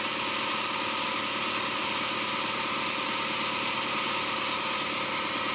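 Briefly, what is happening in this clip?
Stationary engine driving a bandsaw sawmill, running steadily and unloaded with no cut being made.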